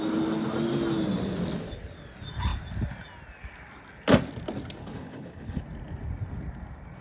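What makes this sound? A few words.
model airplane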